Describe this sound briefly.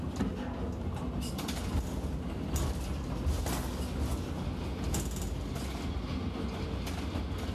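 Ship-to-shore container crane heard from the operator's cab: a steady heavy rumble of the hoist and trolley machinery with repeated clicks and knocks, like rail wheels, as the spreader comes up out of the ship's cell and the trolley travels along the boom to above the quay.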